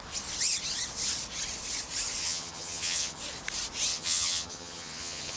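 Carbon fishing pole being pushed back out over its rest: a run of short rubbing strokes, about two a second.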